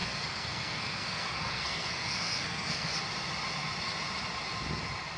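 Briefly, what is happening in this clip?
Freight train loaded with metal tubes rolling past behind a BB 37000 electric locomotive, a steady loud rumble and rattle of wagon wheels on the rails.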